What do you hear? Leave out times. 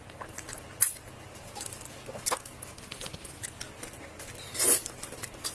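Close-miked eating sounds: scattered sharp wet mouth clicks, bites and chewing crunches at uneven intervals over a steady low hum.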